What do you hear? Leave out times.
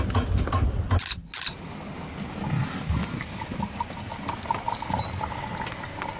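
Footsteps crunching on gravel as a rapid run of short clicks over a low rumble.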